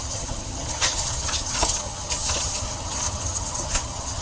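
Steady low hum and hiss of a noisy voice recording, with a few scattered clicks.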